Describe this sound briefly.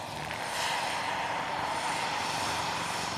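Large-scale radio-controlled Bell 206 JetRanger model helicopter with a turbine engine in flight: a steady turbine whine over rotor noise.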